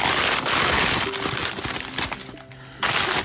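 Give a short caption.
Cellophane wrapper crinkling as hands pull it off a bundle of diamond-painting drill bags.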